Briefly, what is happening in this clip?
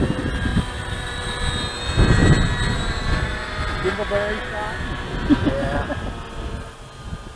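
Radio-controlled Bearcat warbird model in flight.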